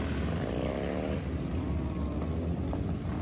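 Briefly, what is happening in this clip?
Motorcycle engines revving hard over and over during street burnouts.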